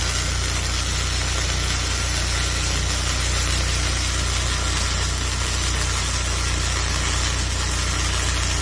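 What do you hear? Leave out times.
Flux-core wire-feed arc from a Hobart Handler 125 welding steel plate.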